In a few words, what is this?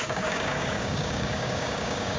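tractor engine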